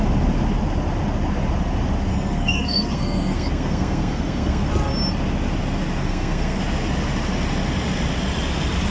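City bus passing close by, its engine running steadily over the noise of road traffic.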